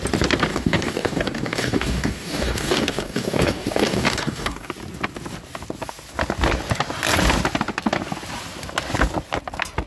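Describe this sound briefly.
Rubbish being rummaged through by hand: plastic bags crinkling and rustling, with scattered clatters of cardboard and hard items.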